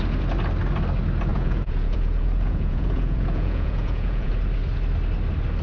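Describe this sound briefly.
Small fishing boat's engine running under a heavy rumble of wind on the microphone.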